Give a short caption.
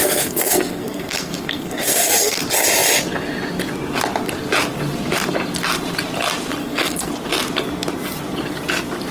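Close-up eating sounds of Buldak spicy stir-fried noodles with mustard-leaf kimchi.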